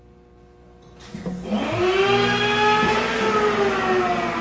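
Electric drive motor of the shaper's powered fence adjustment running to set the outfeed fence a millimetre deeper: a whine that starts about a second in, rises in pitch, then slowly eases down.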